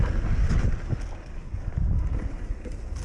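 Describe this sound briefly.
Wind buffeting a ride-mounted camera microphone over the rumble of an enduro mountain bike rolling down a rough trail, with frequent rattles and clicks from the bike.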